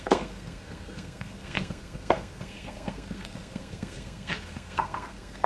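Close-miked eating sounds from chewing fried fish: about six sharp, irregular mouth smacks and clicks over a quiet room.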